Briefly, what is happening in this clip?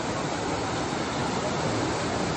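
A swollen, muddy stream rushing fast over rocks.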